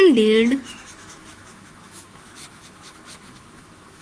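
A pencil writing on lined notebook paper: faint, short, irregular scratching strokes as words are written out.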